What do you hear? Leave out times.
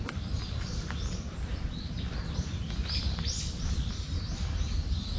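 Small woodland birds chirping and calling, short notes coming in runs, over a steady low rumble.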